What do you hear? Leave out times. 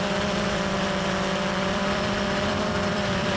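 XK Detect X380 quadcopter's brushless motors and propellers running in flight.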